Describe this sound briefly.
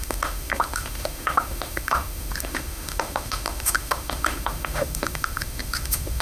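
Close-up mouth sounds from silent mouthing of words (the ASMR 'fishbowl effect'): a steady stream of wet clicks, lip smacks and tongue pops, with no voiced words, over a low steady hum.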